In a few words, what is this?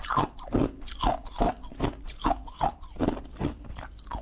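ice chewing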